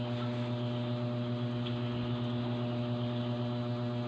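Steady machine hum at one fixed pitch, running evenly without change.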